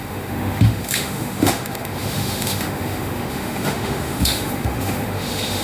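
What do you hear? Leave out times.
Close-up mukbang eating sounds: a person chewing rice and beef with eggplant.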